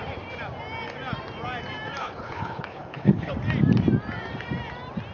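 High-pitched young voices of players and spectators calling out and cheering at a softball game, overlapping throughout, with one sharp knock about three seconds in.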